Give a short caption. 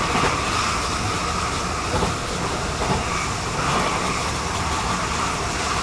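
Steady running noise inside a DB Class 422 electric multiple unit: the rumble of wheels on rail.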